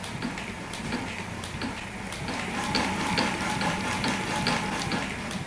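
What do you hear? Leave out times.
Electric-motor-driven rewind mechanism of a band organ turning its large spoked pulley through an orange urethane round belt, running with a steady mechanical whirr and light ticking.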